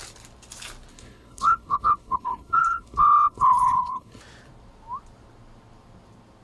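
A person whistling a short tune: about eight quick notes over two or three seconds, the last one held longer, then one short rising note about a second later.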